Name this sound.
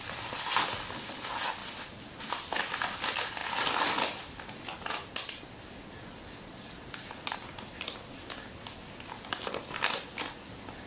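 plastic packaging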